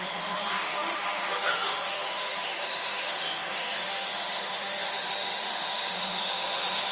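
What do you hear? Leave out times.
Multirotor drone hovering, its propellers giving a steady, many-toned buzzing whine whose pitch wavers and dips as it manoeuvres.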